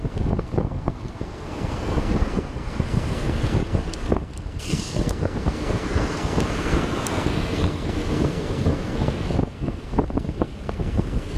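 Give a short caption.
Steady wind rumble on the microphone while riding along a paved path, with frequent small knocks and rattles from the ride over the surface, and road traffic passing alongside.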